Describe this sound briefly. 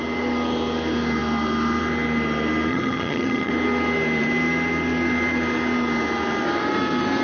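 Sanitaire SC899 commercial upright vacuum cleaner running steadily as it is pushed over carpet.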